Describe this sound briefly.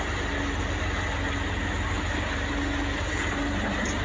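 Diesel engines of two crawler excavators, a Volvo and a Komatsu, running steadily under hydraulic work, with scattered clanks and knocks of bucket and rock.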